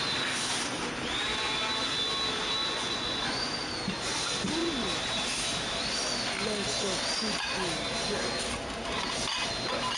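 Canteen room sound: indistinct voices in the background over a steady hum, with a thin steady high-pitched whine. A few sharp clinks of dishes come near the end.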